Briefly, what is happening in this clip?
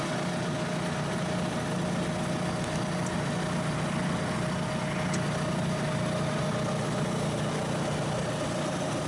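A John Deere 5115M tractor's four-cylinder diesel engine idling steadily.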